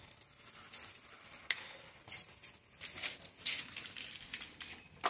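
Handling noises from broom-making: rustling of stiff piassava fibre and twine, with scattered clicks and two louder knocks near the end.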